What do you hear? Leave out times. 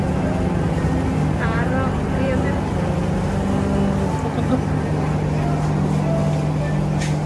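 Supermarket ambience: a steady low hum with faint background voices.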